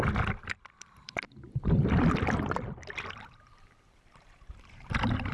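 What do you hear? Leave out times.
Underwater bubbling and water rushing over the camera.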